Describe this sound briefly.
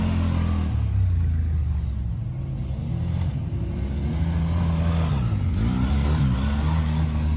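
Several ATV engines revving as the quads climb a dirt hill trail and pass close by one after another, their pitch rising and falling with the throttle.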